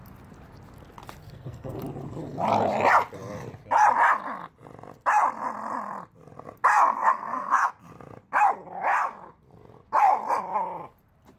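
Renascence Bulldogge puppies growling in about six loud bursts as they squabble over a raw turkey carcass. It is a noisy food-guarding display between littermates, not a real fight.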